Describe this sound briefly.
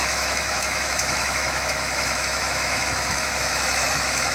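Crawler bulldozer's engine running steadily under load as the machine pushes earth with its blade.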